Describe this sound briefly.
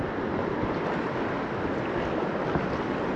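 River rapids: a steady, dense rush of white water.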